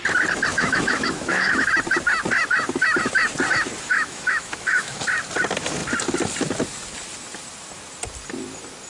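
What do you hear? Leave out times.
A bird calling.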